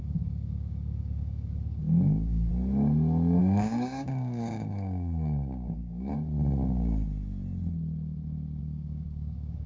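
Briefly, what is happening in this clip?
Straight-piped Honda Accord LX exhaust on eBay headers idling and revved in place, over and over. Each rev is a quick blip that climbs and falls back to idle, often two close together, with stretches of steady idle between.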